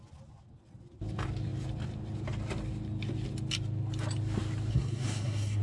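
Light clicks and taps of a hand tool on the bolts of a Haldex coupling pump as they are refitted, over a steady low hum that starts about a second in.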